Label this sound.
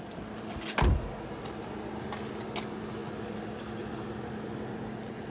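car door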